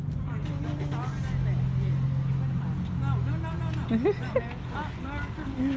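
People talking in the background over a steady low hum from a vehicle running nearby.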